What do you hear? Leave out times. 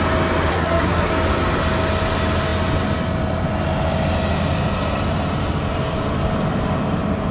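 Combine harvester engine running at a steady speed, a deep constant drone.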